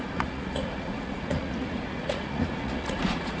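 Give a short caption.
An InterCity 225 train of Mk4 coaches, led by a driving van trailer, passing.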